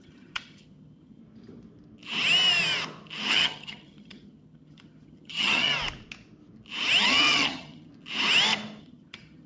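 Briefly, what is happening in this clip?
Cordless drill turning a 10-32 tap into thin metal at slow speed with the clutch set low, run in repeated short bursts. The motor whine rises and falls in pitch with each squeeze of the trigger, with a few small clicks between bursts.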